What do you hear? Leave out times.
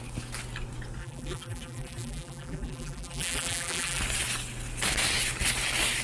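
Paper napkins crumpling and rustling as hands are wiped clean. It comes in two spells with a quieter gap between, and a couple of sharp clicks.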